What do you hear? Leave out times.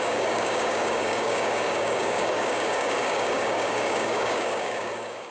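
AC TIG welding arc on aluminum, with the high frequency left on continuously: a loud, steady hiss with a low hum underneath.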